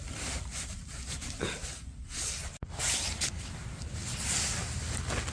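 Rustling footsteps and handling noise on the forest floor, with faint scattered clicks over a steady low rumble; the sound drops out for an instant about two and a half seconds in.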